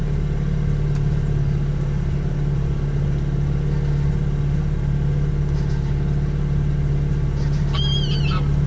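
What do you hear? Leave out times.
Motor cruiser's engine running steadily at slow river cruising speed, a constant low hum.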